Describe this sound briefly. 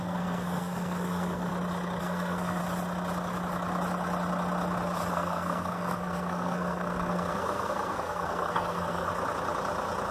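Ford L8000 truck engine idling steadily, an even low hum.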